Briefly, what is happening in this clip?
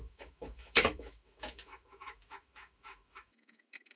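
Clicking, rattling and knocking of a screwdriver against the metal and plastic parts of a dehumidifier's blower fan housing as it is taken apart, in short scattered bursts.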